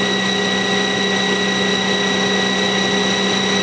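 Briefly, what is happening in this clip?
Fecon forestry mulcher on a compact track loader, running its belt-driven rotor at steady speed.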